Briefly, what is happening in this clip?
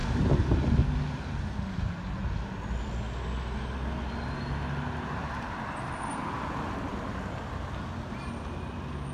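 Street traffic with a heavy vehicle's engine passing.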